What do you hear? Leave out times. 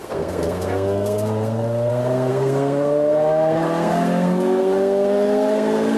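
Toyota Corolla AE86's four-cylinder engine heard from inside the cabin, revving hard under acceleration.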